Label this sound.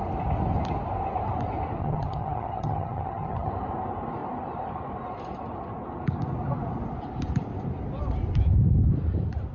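soccer ball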